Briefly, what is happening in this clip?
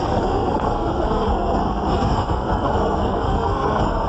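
Strong wind buffeting the microphone over choppy water: a steady rushing noise, heaviest in the low end.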